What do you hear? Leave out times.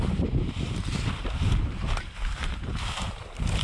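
Footsteps through tall dry prairie grass, the stems swishing and brushing against the legs and a chest-mounted camera in a run of short rustles, over a steady low rumble of wind and body movement on the microphone.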